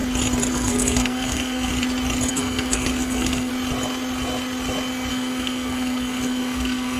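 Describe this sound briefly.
Electric hand mixer switched on and running at a steady speed, its beaters whisking egg whites for meringue.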